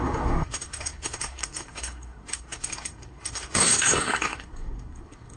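Light metallic clinks from a steel shackle and S-hook under a hanging crane scale, then a short, sharp loud noise about four seconds in as the 3D-printed ABS layer-adhesion test piece snaps under load.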